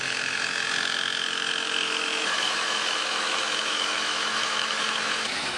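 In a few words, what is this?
jigsaw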